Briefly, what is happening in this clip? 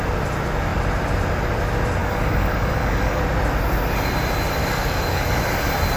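Steady low rumble of an idling diesel train.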